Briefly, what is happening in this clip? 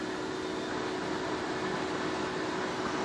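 Steady machinery noise on a steel rolling-mill cooling bed: an even, dense rush with faint steady hums and no distinct knocks.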